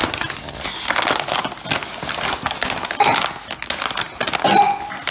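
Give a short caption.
Brown paper bag being crumpled and torn open by hand, with irregular crinkling and rustling.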